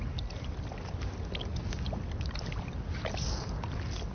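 Wind rumbling on the microphone at an open salt marsh, with scattered light ticks and rustles and a brief hiss about three and a half seconds in.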